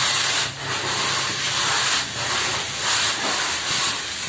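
Loose soil being scraped and rubbed across an earthen floor: a rough rubbing hiss that swells in strokes about once a second.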